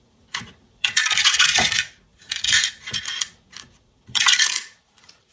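Paper dollar bills rustling as they are slid into clear plastic binder pockets, then a four-sided die rolled in a box, clattering briefly about four seconds in, followed by a few small ticks.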